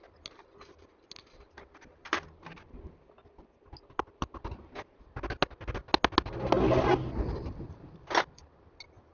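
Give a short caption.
Metal engine parts and hand tools clinking and scraping while a Honda CG125's cylinder head is fitted over its studs and its nuts are started with a T-handle socket wrench. Many short sharp clicks, with three longer scraping, rubbing noises.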